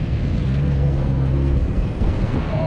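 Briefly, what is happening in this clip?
Jet ski engine running at speed, with water rushing and spraying past and wind on the microphone.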